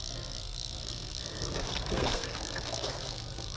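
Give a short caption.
Fly reel's ratchet clicking in a fast run of ticks as line is wound in on a hooked trout running towards the angler, over a steady rumble of river water and wind.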